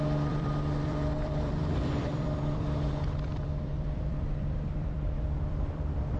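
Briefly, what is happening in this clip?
Semi truck's diesel engine droning steadily at constant speed, with a steady low hum, over tyre and road noise.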